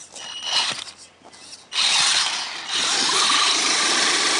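A few light clicks and rattles, then a small electric motor and gears whir briefly about two seconds in. From about three seconds the motor runs steadily at speed, with a whine that rises slightly in pitch.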